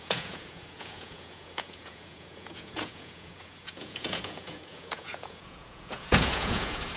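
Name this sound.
ratchet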